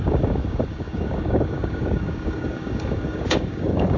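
Wind buffeting the microphone over a steady low rumble, typical of the Caterpillar 312F GC excavator's diesel engine running. A sharp click about three and a half seconds in, with a fainter one just before it, fits the cab door latch releasing as the door opens.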